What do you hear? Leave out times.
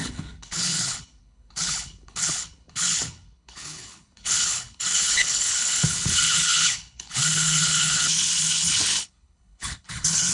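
LEGO Technic electric motors and their plastic gear trains running in many short bursts that start and stop abruptly.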